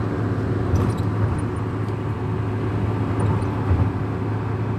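Car interior noise at highway speed, about 110 km/h: a steady low engine and road drone.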